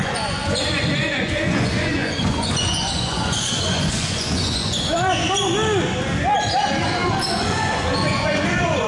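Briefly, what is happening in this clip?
Basketball game on a hardwood court in a large hall: the ball dribbling, sneakers squeaking on the floor, and players' voices calling out.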